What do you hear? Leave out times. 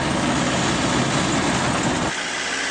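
Land Rover engine running steadily, heard from inside the cab while driving on an unpaved forest track.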